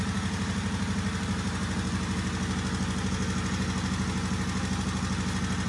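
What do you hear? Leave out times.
Predator 459 single-cylinder engine idling steadily on a go-kart buggy.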